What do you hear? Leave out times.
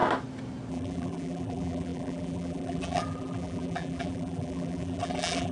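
A few sharp metallic clinks and clacks of small hand tools being handled and set down on a workbench.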